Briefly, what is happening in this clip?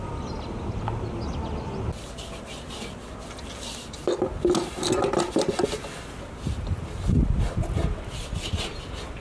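Metal cookware clattering at a steaming pot.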